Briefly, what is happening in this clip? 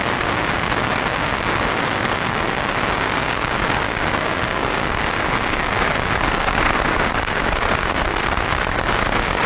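A large dinner audience applauding steadily.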